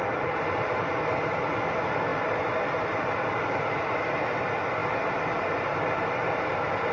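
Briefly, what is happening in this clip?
MSR XGK EX pressurized liquid-fuel stove burning at full flame with its standard burner cap, a steady, quite noisy rushing roar, under a kettle of water being brought to the boil.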